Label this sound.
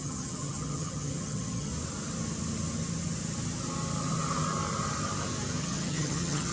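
outdoor ambience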